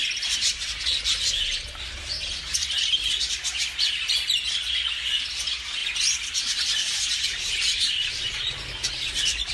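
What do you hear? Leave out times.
A flock of English budgerigars chattering: a dense, continuous mix of high chirps and warbles from many birds at once.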